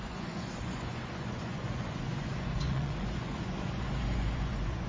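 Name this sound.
background noise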